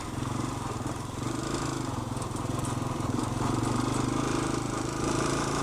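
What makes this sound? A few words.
motorcycle engine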